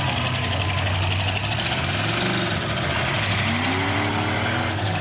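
Demolition derby cars' engines running together in a steady, loud din, with one engine revving up and easing off about two-thirds of the way through.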